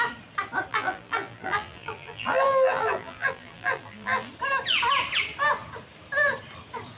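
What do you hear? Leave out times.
Chickens clucking.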